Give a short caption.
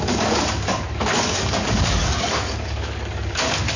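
A tractor's steel cage wheel rolling over a CRT television.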